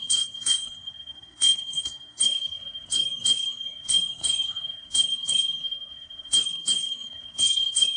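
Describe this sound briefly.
A cheap dual-band ring bicycle bell struck repeatedly, about twenty quick dings in clusters of two or three, each on the same high ringing note.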